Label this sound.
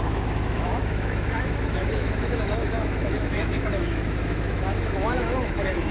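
diesel engine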